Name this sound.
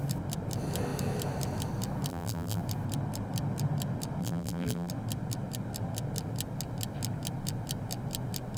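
pocket watch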